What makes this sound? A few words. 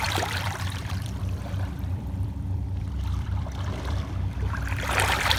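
waves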